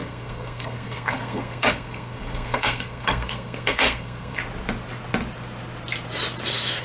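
A person eating close to the microphone: chewing and wet mouth sounds with a series of sharp, irregular clicks, the loudest about four seconds in, and a brief hissing sound near the end.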